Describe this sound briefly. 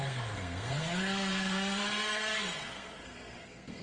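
Two-stroke chainsaw cutting into an oak.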